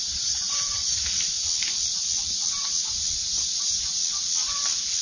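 Chickens clucking now and then, short calls a second or two apart, over a steady high-pitched insect drone.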